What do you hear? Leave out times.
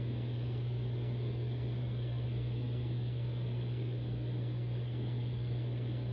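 Steady low drone of a single-engine light airplane's piston engine and propeller, heard inside the cabin in flight.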